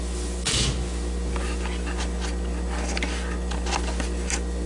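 A person getting up from a metal-framed sling chair: one sharp thump under a second in, then light clicks and rustling, over a steady low hum.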